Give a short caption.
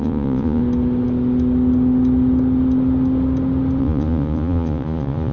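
Mercedes-Benz E 300 S213's four-cylinder turbo engine pulling hard at high speed, heard from inside the cabin, with tyre and wind noise underneath.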